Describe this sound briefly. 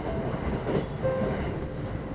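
Train running past at speed, a steady rush of wheels and carriages on the rails with a few sharp clicks.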